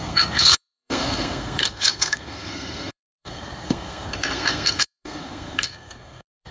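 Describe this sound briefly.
Metal burner tubes clinking and tapping against each other and the manifold as they are handled and pushed into place, in several short bursts of sharp clicks, broken by a few brief dead gaps.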